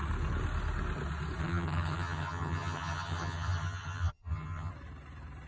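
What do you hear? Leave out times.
Hindustan tractor's diesel engine running as it tows a loaded trolley, the sound heaviest in the deep bass.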